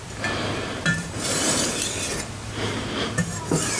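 Shun Premier cleaver's steel edge being stroked across a wet Shapton 4000-grit whetstone with light pressure, a gritty swish on each of several full strokes. This is the final edge refinement on the stone, after the chipped edge has been repaired.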